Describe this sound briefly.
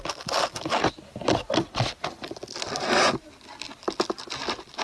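Laptop packaging being handled.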